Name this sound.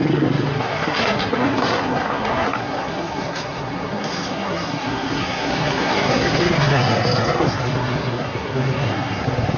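street traffic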